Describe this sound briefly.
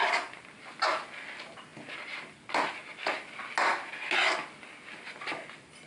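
A metal spatula scraping and stirring thick semolina halwa against the side and bottom of a metal kadhai, in a series of irregular strokes. The halwa is being cooked down until the ghee separates, the sign that it is nearly done.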